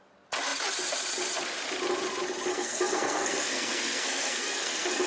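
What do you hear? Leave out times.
Starter cranking a VAZ-2110's carburetted four-cylinder engine.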